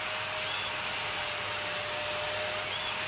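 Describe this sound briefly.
Electric ducted fan of a model rocket running steadily at hover: a loud rushing whine with a high steady tone.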